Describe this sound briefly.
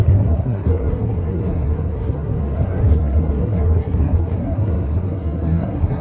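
Interior of a low-floor electric city bus on the move: steady low rumble from the road and running gear.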